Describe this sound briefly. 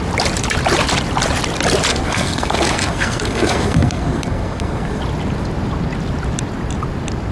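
Kayak paddling: water splashing and dripping off the paddle and lapping against the kayak's hull, in many short splashes.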